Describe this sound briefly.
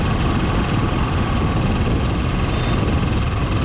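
Royal Enfield motorcycle riding at a steady speed: the engine drone and the rush of wind over the microphone make one loud, unbroken noise.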